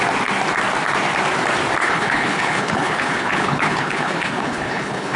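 Audience applauding: a steady patter of clapping, with sharper individual claps standing out irregularly throughout.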